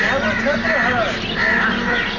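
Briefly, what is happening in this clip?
Crows cawing.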